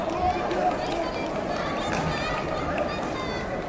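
Indistinct voices: several people talking at once in a large sports hall.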